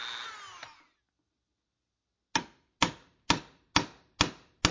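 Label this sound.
rotary tool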